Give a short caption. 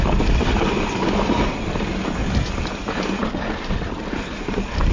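Mountain bike riding over a rocky dirt trail.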